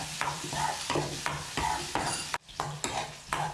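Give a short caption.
A spatula stirs and scrapes a tempering of garlic, ginger, green chillies, dried red chillies and curry leaves frying in coconut oil in a metal kadai, over a steady sizzle.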